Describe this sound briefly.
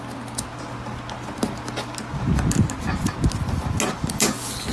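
Scored white cardstock being folded and creased by hand along its score lines: scattered paper rustles and crisp crackles, with a few sharper taps, over a faint steady low hum.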